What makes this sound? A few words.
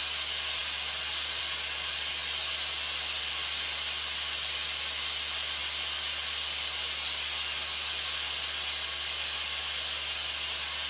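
pneumatic vacuum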